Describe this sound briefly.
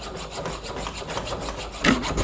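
Hacksaw cutting through a metal axle rod: quick, even back-and-forth rasping strokes, with a couple of heavier strokes along the way.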